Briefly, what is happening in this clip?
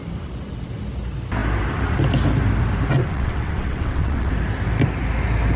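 Plastic push-pin fasteners being pressed into a Mustang's plastic cowl panel and turned with a screwdriver: scattered sharp clicks and taps.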